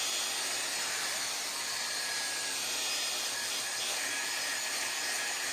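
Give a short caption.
Electric rotary polisher with a foam compounding pad running steadily, buffing clear-coated paint with heavy-cut compound: a constant motor hum under the hiss of the spinning pad on the panel.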